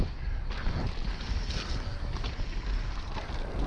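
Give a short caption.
Wind buffeting the camera microphone as a Yeti SB150 mountain bike descends a dry dirt trail at speed. Under it, the tyres run on loose dirt, with frequent clatters and knocks from the bike over bumps.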